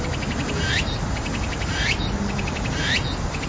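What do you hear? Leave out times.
Insect calling steadily outdoors.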